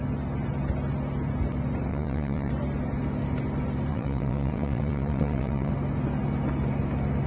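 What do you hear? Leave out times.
Steady outdoor rumble at a large building fire.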